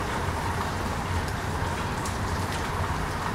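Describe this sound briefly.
Heavy rain falling steadily: a dense, even hiss with scattered sharper ticks of single drops striking close by.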